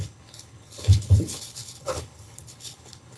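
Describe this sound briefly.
Crepe paper rustling and light knocks and bumps as fringed paper is handled and pressed onto a cardboard piñata.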